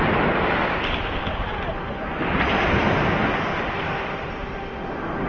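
Waves breaking on a sandy sea beach with wind buffeting the microphone, the surf rising and falling in swells every few seconds.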